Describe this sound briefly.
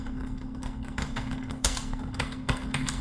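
Computer keyboard typing: irregular runs of key clicks over a low steady hum.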